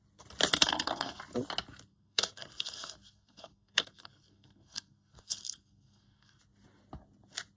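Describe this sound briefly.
Paper journal pages and a honeycomb stamp being handled on a craft cutting mat.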